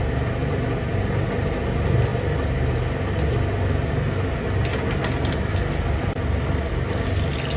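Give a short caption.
Steady low hum throughout, like a kitchen fan or burner.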